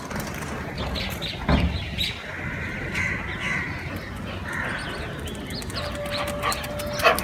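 Birds chirping and calling, with scattered clicks and knocks, one heavier knock about one and a half seconds in. A short steady tone sounds for about a second a little after five and a half seconds in.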